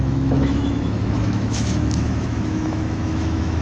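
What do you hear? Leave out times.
Diesel engine of a MAN Lion's City NL223 city bus running while the bus stands still, heard from on board: a steady drone whose pitch wavers, with a few short clicks and rattles.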